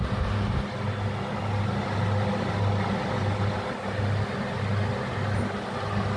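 Electric fan oven running with a steady motor hum that throbs about twice a second, and a low bump at the start.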